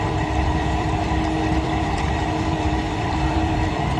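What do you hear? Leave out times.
Steady machine hum with a constant tone and a low rumble, unchanging throughout.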